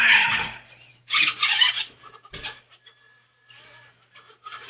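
Toy RC Bigfoot monster truck's motor and gears whining in several short bursts as it is driven in spurts across carpet, with a quieter pause midway.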